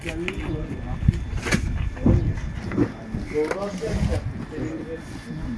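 Indistinct chatter of several people, with a few sharp knocks and thuds from cardboard boxes being handled and set down.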